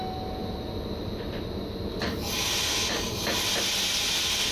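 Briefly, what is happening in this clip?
Cab sounds of an NS Sprinter (SGM) electric train: a steady low hum.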